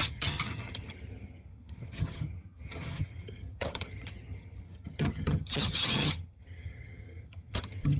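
Cordless drill driving screws out of an HVAC unit's cover panel, in short runs: one just after the start and a longer pair about five and a half seconds in. A couple of sharp knocks come near the end.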